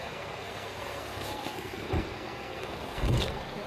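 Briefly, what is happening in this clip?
Steady faint background noise with a few short knocks.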